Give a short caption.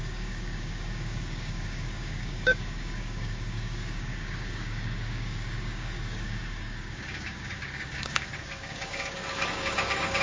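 2002 Subaru Outback L.L.Bean's flat-six engine idling, with a loose exhaust heat shield rattling in fast, fine ticks: the annoying idle rattle of a heat shield working loose.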